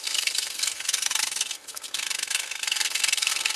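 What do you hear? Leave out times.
Razor blade scraping excess epoxy off the fibreglass of an EPS surfboard repair, shaving down the high bumps.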